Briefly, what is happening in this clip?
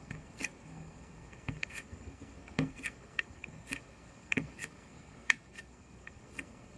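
Light, irregular clicks and taps of a clear plastic stamp block with a foam stamp being handled and pressed onto a gelli plate, about a dozen small knocks.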